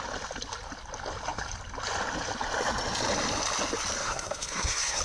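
Water splashing and sloshing as two dogs swim and then wade through shallow water, a steady busy splashing that gets louder from about half a second in.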